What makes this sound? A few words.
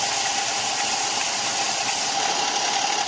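sander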